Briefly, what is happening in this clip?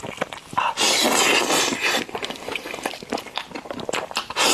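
Close-miked chewing and biting of spiced lamb head meat: wet mouth sounds and crunches, with several louder bursts along the way.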